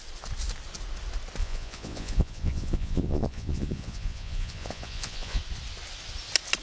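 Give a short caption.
Hoofbeats of a young Missouri Fox Trotter filly moving around a round pen, muffled by the sandy ground, with uneven low thumps throughout.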